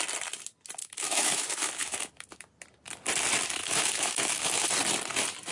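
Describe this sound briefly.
Plastic LEGO polybag crinkling and tearing as it is handled and ripped open, in irregular bursts.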